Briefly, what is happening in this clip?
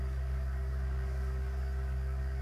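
Boat motor running steadily, a low hum that holds one pitch.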